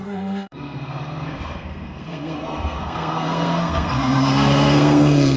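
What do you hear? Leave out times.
Rally car engines at high revs, one car after another.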